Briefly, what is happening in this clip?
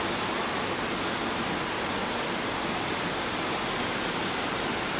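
Steady, even background hiss with nothing standing out from it.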